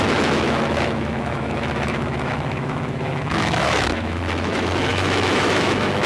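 Piston-engined fighter planes droning steadily in a dogfight, with one plane passing close about three and a half seconds in, its engine note falling as it goes by.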